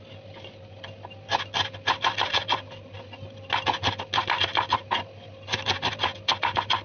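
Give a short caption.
Kitchen knife slicing shallots on a cutting board.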